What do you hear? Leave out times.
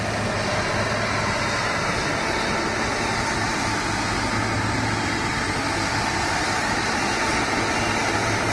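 Claas Lexion 560 combine harvester's engine running steadily, a constant loud machine noise with a low hum that barely changes in pitch or level.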